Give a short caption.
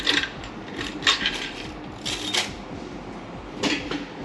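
Metal knocks and scrapes as a Honda K24A cylinder head is handled and lifted off the engine block.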